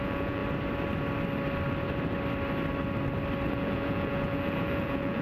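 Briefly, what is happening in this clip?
Motorcycle engine running at a steady highway cruise, a constant hum of unchanging pitch, with heavy wind and road noise over it.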